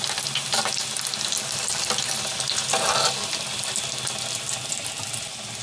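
Breaded potato-and-mince kababs shallow-frying in oil on low-to-medium heat: a steady sizzle with many small crackling pops.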